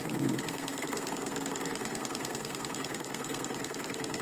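Small home-built two-piston Stirling engine, fired by a methylated-spirit burner, running steadily: an even, rapid mechanical ticking from its moving parts.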